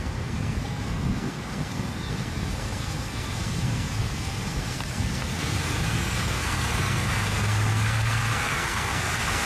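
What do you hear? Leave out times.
Pickup truck driving through standing floodwater.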